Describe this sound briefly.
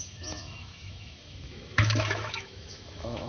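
Caught fish splashing in a bucket of water.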